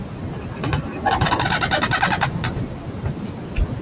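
Marker scratching on paper as a rectangle is drawn: a faint run of quick rasping strokes starting about a second in and lasting about a second, with a light tap just before and after.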